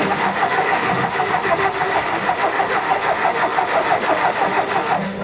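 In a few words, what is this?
engine starter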